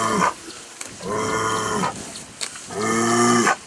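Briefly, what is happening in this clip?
Cattle mooing over and over.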